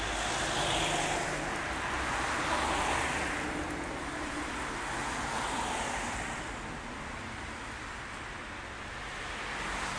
Bus station in the heart of ulm. there are a few people and traffik noise. Busses and suburban trains arrive and depart.
Ulm, Germany, 26 October 2012